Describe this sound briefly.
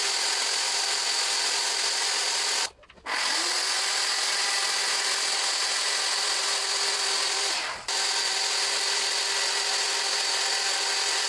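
Chainsaw running at high revs while carving a log sculpture. The cutting note is steady and high.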